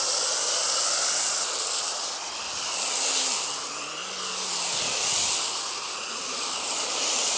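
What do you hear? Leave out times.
Pressure washer spraying water at a car wheel: a steady hiss that swells and dips as the jet moves over the surface.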